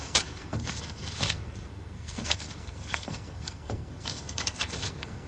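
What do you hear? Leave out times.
Scattered light clicks, knocks and rustles, irregular and quiet, as a person moves and handles things on a wooden palace floor.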